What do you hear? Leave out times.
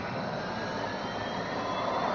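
Light rail tram heard from inside the passenger cabin as it picks up speed: a rising electric whine from the traction drive over a rumble of wheels on rail, growing louder as it goes.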